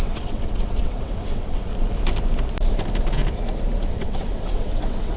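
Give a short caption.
Car driving, heard from inside the cabin while towing on a drawbar: a steady low rumble of engine and road noise.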